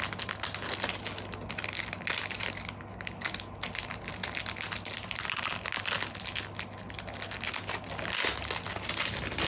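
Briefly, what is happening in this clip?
Foil wrapper of a Pokémon Cosmic Eclipse booster pack crinkling and tearing as it is opened, in irregular bursts of rustling.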